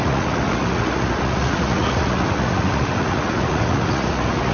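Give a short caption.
Beijing Subway Line 10 train's door-closing warning.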